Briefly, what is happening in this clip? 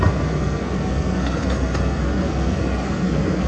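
Komatsu PC78US mini excavator's engine running under load while its Everdigm EHB06 hydraulic breaker chisel hammers on rock.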